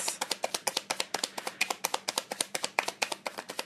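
A deck of tarot cards being shuffled by hand: a quick, even patter of light card clicks, about eight to ten a second.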